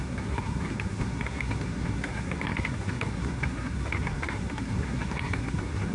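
Hamster running inside a plastic hamster ball on its wire stand: faint, quick, irregular ticking and pattering of its claws on the plastic, busiest around the middle, over a low background rumble.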